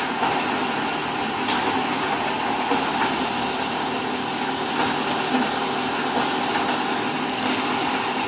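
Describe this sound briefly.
Hydraulic chopped-hay baling press running with a steady mechanical drone from its electric motor and hydraulic pump, with a few light knocks.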